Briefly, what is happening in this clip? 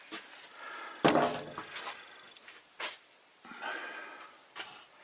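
Hatchet splitting kindling on a wooden chopping block.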